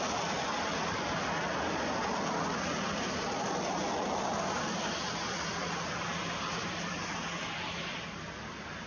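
Steady rushing noise of passing traffic, tyres hissing on a wet road, easing off a little about eight seconds in.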